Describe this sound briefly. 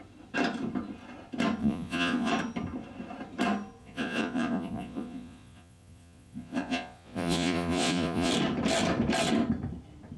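Hands assembling a steel ammo-can tent stove: metal parts clink, tap and scrape as nuts, bolts and fittings are put on.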